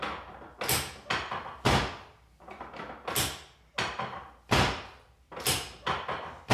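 Wooden folding chiropractic table knocking under a rapid series of hand thrusts on a person's back: about fifteen sharp knocks, roughly two a second, some louder than others.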